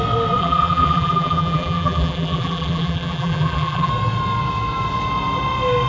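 Keio 7000 series electric train's traction motors whining, several tones falling slowly in pitch as the train slows, over a steady rumble of wheels on rail.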